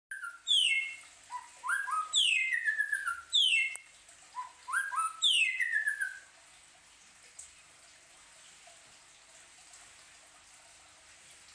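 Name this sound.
songbird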